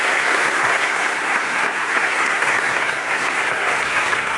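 Audience applauding, a steady dense clapping that keeps up throughout.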